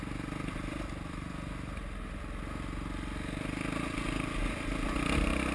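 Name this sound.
motorcycle engine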